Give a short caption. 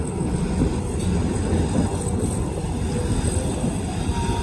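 Cat 323GC hydraulic excavator working: its diesel engine runs steadily under load with hydraulic working noise, a continuous low drone.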